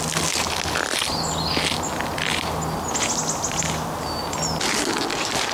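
Footsteps crunching on a gravel track, mostly in the first couple of seconds, with faint birds chirping. A low steady hum runs underneath and stops about five seconds in.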